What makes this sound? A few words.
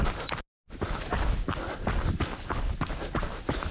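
footsteps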